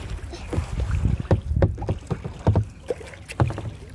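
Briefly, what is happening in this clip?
Kayak on the water: irregular knocks and splashes of paddling against the hull, over a low wind rumble on the microphone.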